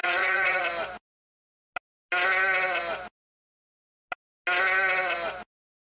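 Sheep bleating three times, each call about a second long with a wavering, quavering pitch. A short click comes just before each call.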